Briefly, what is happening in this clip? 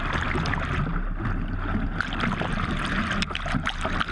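Water rushing and splashing over a GoPro Hero 3 in its waterproof housing as a subwing board is towed through a lake. The sound switches several times between a muffled underwater rush and a brighter, hissing splash and spray as the camera breaks the surface.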